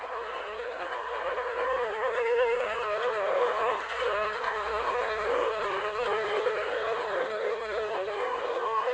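Train horn sounding two long blasts with a short break between them, about three and a half seconds in, over the running noise of a moving train.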